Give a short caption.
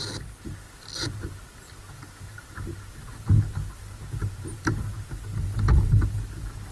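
Small waves slapping and knocking against a bass boat's hull as it rocks at rest, giving irregular low thumps over a faint steady hum.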